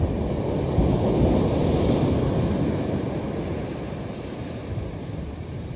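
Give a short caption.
Surf on the beach.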